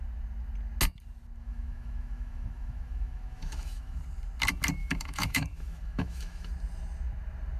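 A single sharp air rifle shot about a second in, followed a few seconds later by a quick run of about six clicks and knocks, over a steady low rumble.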